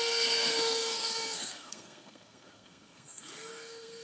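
Electric ducted fan on an RC off-road buggy, whining at a steady high pitch. About one and a half seconds in it spins down, its pitch falling away. After a quiet second or so it spools back up to a steady whine.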